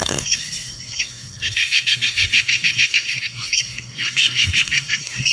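Two sharp knocks near the start, then a quick run of short, high chirping calls, about six a second.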